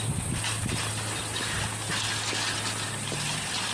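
Footsteps climbing trail steps: irregular short knocks, several a second, over a steady high hiss.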